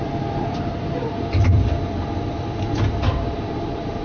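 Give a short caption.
Tower crane running, heard from inside its cab as it slews.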